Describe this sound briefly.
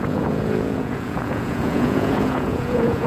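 Engine of an open passenger vehicle running on the road, a steady low drone that rises and falls, with wind buffeting the microphone.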